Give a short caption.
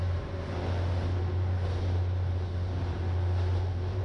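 Pilot boat under way, its engines running at a steady low drone with water rushing past the hull and now and then a faint slap.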